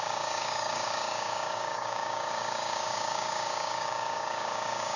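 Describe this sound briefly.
Compressed-air paint spray gun spraying with a steady hiss and a whistling tone.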